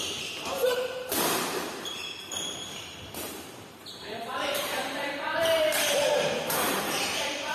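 Badminton doubles rally: sharp cracks of rackets hitting the shuttlecock and short squeaks of shoes on the wooden court, ringing in a large hall. In the second half players and onlookers are shouting.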